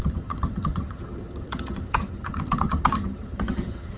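Keystrokes on a computer keyboard: a short command typed in quick, irregular clusters of clicks.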